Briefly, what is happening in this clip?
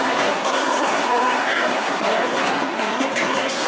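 Container freight train's loaded wagons rolling past in a continuous rumble, wheels clicking over the rail joints. Brief wheel squeals come and go.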